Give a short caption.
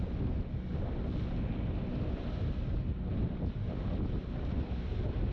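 Wind buffeting the microphone over the rush of sea water, with a faint steady low hum underneath.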